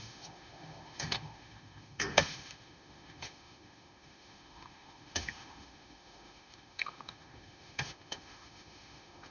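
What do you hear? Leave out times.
Metal spoon clinking and scraping in a stainless steel bowl of brine as boiled mushrooms are spooned out into a glass jar. About a dozen irregular clinks.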